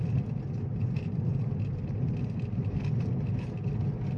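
Steady engine and road rumble of a moving car, heard from inside the cabin.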